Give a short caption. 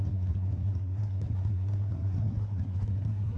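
The rider's own motorcycle engine running steadily at low speed in slow street traffic, with a constant low drone.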